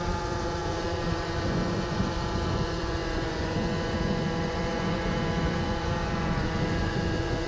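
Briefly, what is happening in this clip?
Small two-stroke engine of a Go-ped stand-up gas scooter running under throttle while ridden.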